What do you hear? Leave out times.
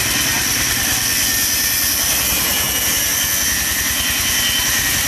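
An electric power tool's motor running at speed in a metal workshop: a steady high whine over a low hum, with no let-up.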